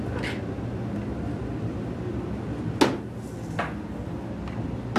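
Three sharp plastic-sounding clicks and knocks in the second half, from an extension cord and plug being handled, over a steady low hum.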